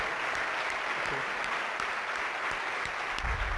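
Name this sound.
applause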